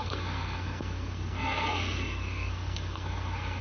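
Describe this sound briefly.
A man drinking ale.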